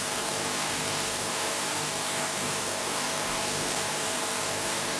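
Steady faint hiss with a constant electrical hum: the background noise of a live broadcast audio feed with no commentary on it.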